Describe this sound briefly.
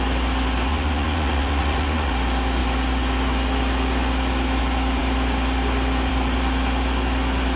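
International DT466E 7.6-litre inline-six turbo diesel idling steadily.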